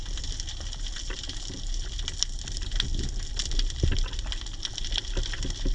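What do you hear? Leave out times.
Sea water splashing and sloshing around a camera at the surface while swimming, with many small crackles.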